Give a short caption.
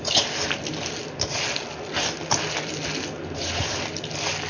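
A hand mixing syrup-coated boondi in a steel bowl.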